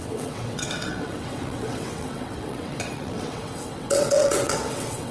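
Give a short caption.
Kitchen dishes and utensils clinking and knocking.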